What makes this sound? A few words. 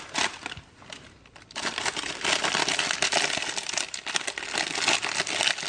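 plastic wrapper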